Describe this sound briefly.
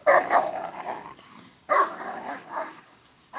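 A dog barking aggressively in short, irregular bursts with some growling as it goes for a training helper in attack training.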